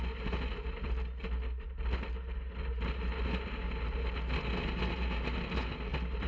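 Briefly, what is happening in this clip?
Wooden roller coaster train running at speed along its steel-topped wooden track, a steady loud ride noise, with wind buffeting the microphone at the front of the train.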